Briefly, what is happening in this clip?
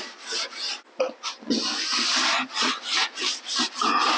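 Steel-wool soap pad scrubbing a truck's inner fender well, a quick run of short rubbing strokes.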